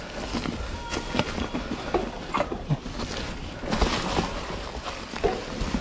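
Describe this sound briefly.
Enduro mountain bike descending a rough forest trail: tyres rolling over dry leaves, stones and roots, with irregular knocks and rattles from the bike over the bumps.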